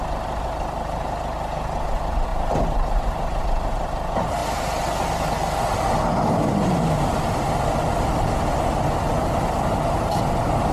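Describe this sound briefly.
Tow truck's engine running steadily.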